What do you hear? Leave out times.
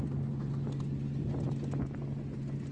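Engine of a miniature railway diesel locomotive running steadily as the train travels, a constant low drone with overtones.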